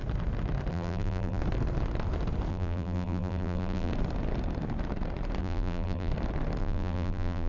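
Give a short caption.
SpaceX Falcon Heavy's 27 Merlin engines at liftoff heard from miles away: a deep, noisy rumble that grows steadily louder as the launch sound arrives.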